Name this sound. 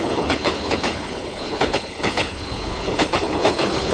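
railroad crossing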